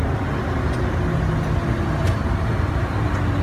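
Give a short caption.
Automated airport shuttle tram running along its guideway, heard from inside the car: a steady low rumble with a faint motor whine that slowly drops in pitch.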